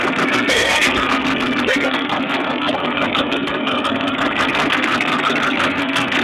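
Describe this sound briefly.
Freshly rebuilt Chevy 350 small-block V8 running loud and steady through open exhaust headers.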